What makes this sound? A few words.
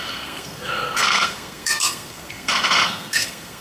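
fork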